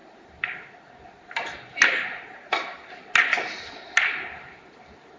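A three-cushion carom shot: a soft knock of the cue tip on the cue ball, then about six sharp clicks over some two and a half seconds as the billiard balls strike each other and rebound off the cushions. The loudest click comes about two seconds in.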